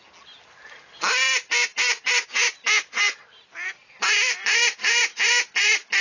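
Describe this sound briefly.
A live decoy hen duck quacking in three runs of six to nine quacks each, with a single quack between the first two runs. This is the hen calling drakes in to land.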